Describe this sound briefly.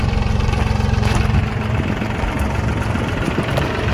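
Old International tractor's diesel engine idling steadily.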